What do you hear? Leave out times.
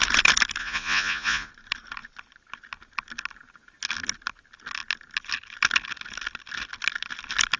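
Underwater fishing camera splashing at the water surface and knocking against the boat and line.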